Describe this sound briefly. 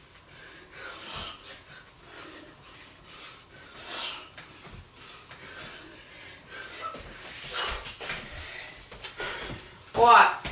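Two people exercising through push-ups and squats on a wooden floor: hard breathing with soft knocks and shuffles of movement.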